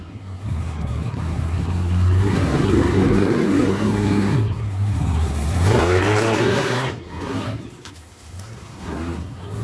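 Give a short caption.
Monster truck engines revving hard under load, with several sharp rising revs that fall back between bursts.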